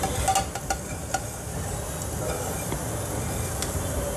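Fingers scraping crumbled roasted papad off a plate into a glass bowl: rustling scrapes with a few light clicks in the first second and a half, over a steady hiss.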